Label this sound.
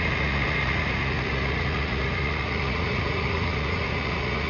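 aircraft engine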